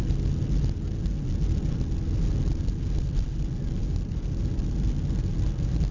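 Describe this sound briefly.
TAM jet airliner's engines and airflow, heard from inside the cabin: a steady, unchanging low rumble with a few faint steady tones above it.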